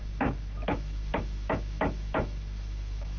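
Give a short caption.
Hammer nailing wooden roof shingles.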